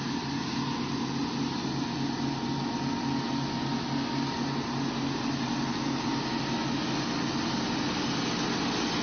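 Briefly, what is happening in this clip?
Diesel engine of a farm machine running steadily.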